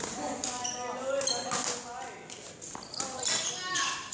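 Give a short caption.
A badminton player's shoes stepping and squeaking on a hard hall floor during shadow footwork, in many quick uneven strokes, over voices talking in the background.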